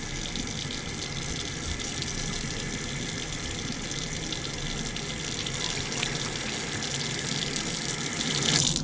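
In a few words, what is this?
water tap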